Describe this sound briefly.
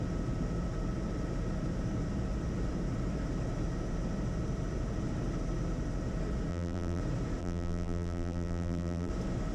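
Tour helicopter in flight, heard from on board: a loud, steady rumble of rotor and engine with constant high-pitched whining tones over it.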